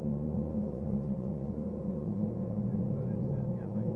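Ship's engine running steadily on deck, a low, even drone.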